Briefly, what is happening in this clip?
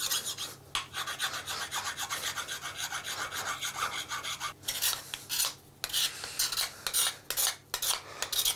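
Hand abrasion of hand-plane parts. Sandpaper rubbing first.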